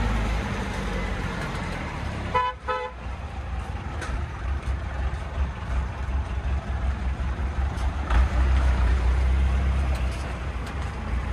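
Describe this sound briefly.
Small dump truck's engine running as the truck manoeuvres slowly, with the engine note rising and falling in places.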